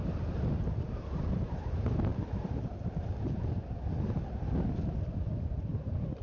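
Wind buffeting the outdoor camera's microphone: a loud, low rumbling noise that rises and falls in gusts.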